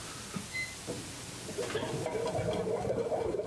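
Emery Thompson 12NW batch freezer running, a steady rushing hiss. A lower, wavering sound joins in about halfway.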